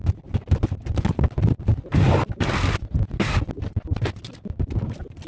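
Plaster-and-wood-lath wall being broken open by hand and hammer: a quick, irregular run of knocks and cracks as lath and plaster come away, with a longer scraping, crumbling rush about two seconds in.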